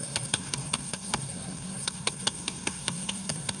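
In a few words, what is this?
clicks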